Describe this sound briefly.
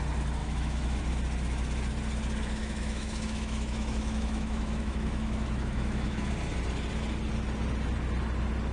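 Road traffic passing on a city street with a steady low rumble of wind buffeting the microphone.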